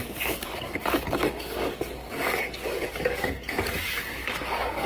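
Cardboard mailer box being handled and opened by hand: a run of short, irregular scrapes, taps and crackles of the cardboard and its packing tape.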